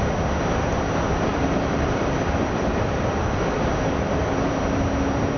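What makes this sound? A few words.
subway train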